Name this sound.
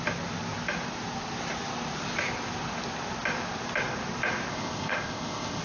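hand tools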